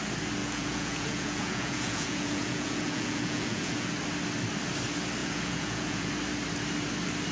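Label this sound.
subway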